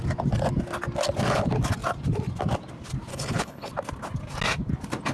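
Irregular knocks, clicks and clatter of tins, jars and lids being handled and set down on a concrete floor.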